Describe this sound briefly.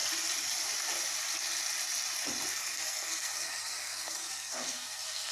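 Spiced onion-tomato masala sizzling in hot oil in a non-stick kadhai as chicken stock is poured in, while a spatula stirs it, with a few knocks and scrapes of the spatula against the pan.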